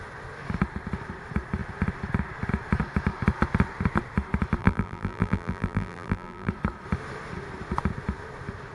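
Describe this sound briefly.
Rattling and knocking from a bicycle ride over rough tarmac, road vibration picked up as a dense stream of small clicks and bumps.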